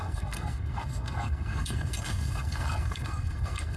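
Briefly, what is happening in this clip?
Light clicks and taps of a bulldog's claws and paws on the metal rungs of a trampoline ladder as it climbs.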